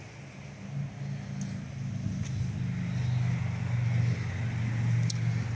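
A motor vehicle engine running with a steady low hum, growing louder from about a second in.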